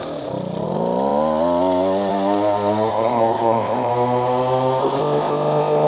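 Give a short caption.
Stock Go-Ped scooter's small two-stroke engine catching after a push start and running at full throttle.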